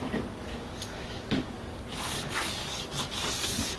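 Gloved hand rubbing tire paste around the bead of a knobby motorcycle tire on a spoked rim: scuffing and wiping, louder and more continuous from about two seconds in. There are a few light knocks as the tire and wheel are handled; the sharpest comes about one and a half seconds in.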